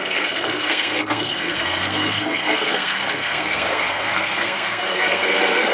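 Airfix Great Western Prairie tank model locomotive running along the track with a steady, very noisy mechanical grinding and whine from its motor and gears, 'like a bag of spanners in a cement mixer'.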